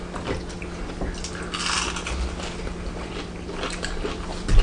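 People chewing and biting into fast food, with faint crunches and small clicks. A short low thump comes near the end.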